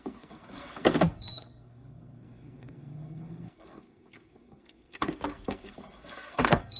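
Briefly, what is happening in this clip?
Instant Vortex Plus air fryer in use.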